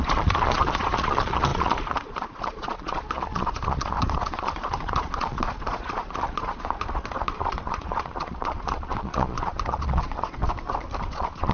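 Horses' hooves striking asphalt as they are ridden at a fast gait: a quick, even, continuous clip-clop.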